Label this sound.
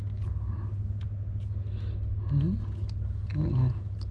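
fishing reel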